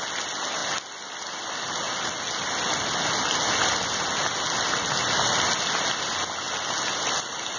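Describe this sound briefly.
Heavy rain falling steadily, an even, dense hiss.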